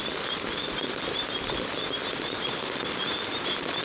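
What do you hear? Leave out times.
Steady rain falling on vegetation, with many small drop ticks and a high chirping repeated throughout.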